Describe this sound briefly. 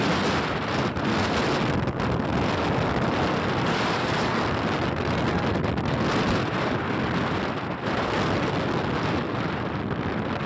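Steady rushing of wind over the microphone on a moving bike, with no breaks or separate events.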